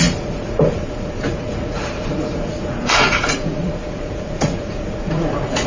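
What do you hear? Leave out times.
Sharp metallic clicks and taps from hand work on the underside of an office chair during assembly.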